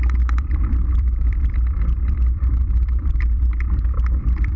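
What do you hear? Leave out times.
Mountain bike riding a bumpy dirt forest trail, heard from a camera mounted on the rider or bike: a steady low rumble of wind and vibration on the microphone, with frequent rattles and clicks from the bike over the ground.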